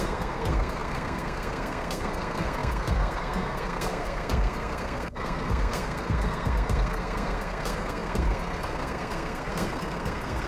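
Heavy excavators' diesel engines running under load, with irregular knocks and crashes of reinforced concrete being broken and falling onto rubble.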